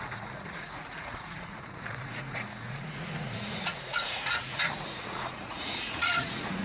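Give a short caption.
Off-road SUV engine revving up and down again and again as the vehicle fights its way over snow mounds with its wheels spinning.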